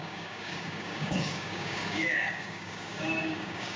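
Several electric cooling fans running, a steady rushing noise with faint, indistinct speech under it.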